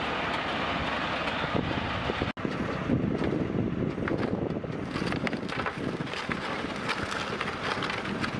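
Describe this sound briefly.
Road vehicle noise, changing with the cuts.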